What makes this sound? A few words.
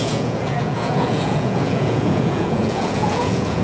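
vehicle interior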